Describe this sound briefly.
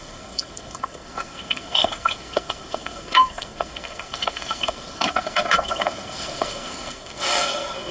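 Eating with chopsticks: chopsticks clicking and clinking against a small pan and dishes, a few clinks ringing briefly, with quiet chewing between them.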